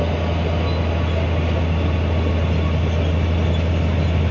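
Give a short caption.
Diesel engine of a heavy earthmoving machine running steadily under load while pushing gravel.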